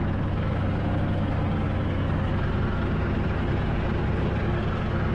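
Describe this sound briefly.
Tractor engine running steadily at a constant speed.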